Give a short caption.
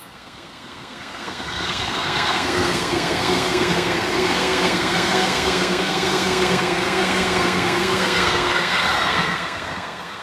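Seibu 2000 series eight-car electric commuter train passing close by, its wheels rumbling and clattering on the rails.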